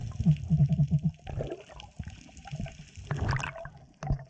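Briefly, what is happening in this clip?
Water sloshing and churning around an underwater camera held just below the surface.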